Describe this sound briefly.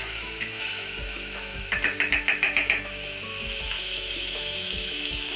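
Onion and tomato masala sizzling steadily in hot oil in a pressure cooker, stirred with a wooden spatula.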